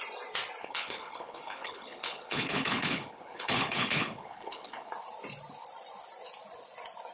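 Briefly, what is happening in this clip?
Metal spoon stirring and scraping pork cracklings and onion frying in a skillet.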